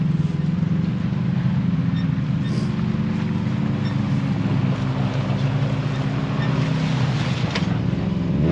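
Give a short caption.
Can-Am Maverick X3 X rc side-by-side engine revving unevenly as it crawls up a steep rutted ledge.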